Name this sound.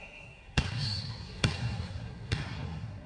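ball bounce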